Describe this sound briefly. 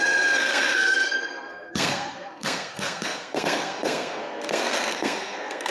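Consumer-grade aerial repeater fireworks firing: a quick series of launch thumps and bursting bangs.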